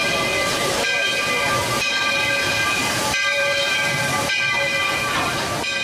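Walt Disney World Railroad steam locomotive hissing steam, with a pitched ringing that strikes afresh about once a second, like the engine's bell being rung.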